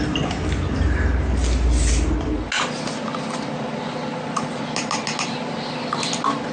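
Tap water running into a steel sink as raw chicken pieces are rinsed by hand in a plastic bowl, cutting off with a sharp click after about two and a half seconds. Then a few light clicks and taps of a small measuring spoon against the bowl as chili powder is sprinkled over the chicken.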